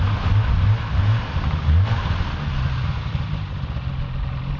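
Snowmobile engine running as the sled is driven slowly over snow, a low hum with the throttle swelling and easing unevenly.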